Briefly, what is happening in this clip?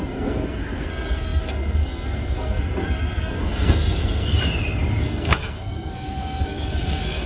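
Toei 5300-series electric train with a Mitsubishi GTO-VVVF inverter rolling slowly along a platform.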